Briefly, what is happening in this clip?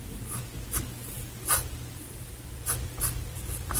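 Colored pencil sketching on sketchbook paper: faint, short scratchy strokes, about ten of them at an uneven pace.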